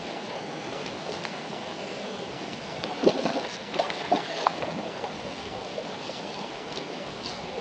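Steady wash of flowing river water, with a cluster of short splashy knocks about halfway through.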